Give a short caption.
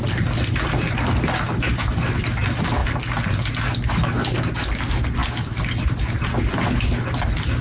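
A litter of nearly four-week-old puppies lapping and smacking at their first meal in a stainless steel saucer dish: faint, irregular wet licking and clicking, over a low steady hum.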